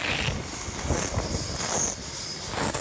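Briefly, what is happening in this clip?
Container freight train passing close by: a steady rumble of wagons with repeated clacks from the wheels going over the rail joints, and thin, high-pitched wheel squeal that comes and goes.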